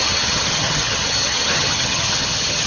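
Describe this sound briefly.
Steady rushing running noise of a passenger train in motion, heard from aboard, with a thin steady high-pitched tone in it.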